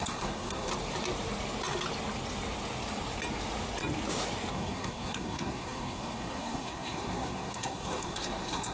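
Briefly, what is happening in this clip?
Scattered light clicks and knocks of small metal and plastic parts being handled as the canopy and its brass screws are fitted to a Mamod model steam traction engine.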